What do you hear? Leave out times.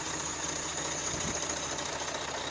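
Heavy truck's diesel engine idling steadily; the truck is being kept running all day.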